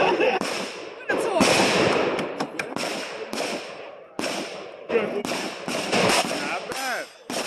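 A string of pistol shots fired at steel targets: about a dozen sharp reports at uneven intervals, some close together, each with a short decay.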